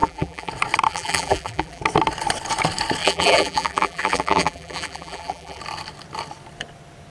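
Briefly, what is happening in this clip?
Handling noise, a clatter of knocks, scrapes and rustles, as a small camera is moved and wedged into place beside a nest.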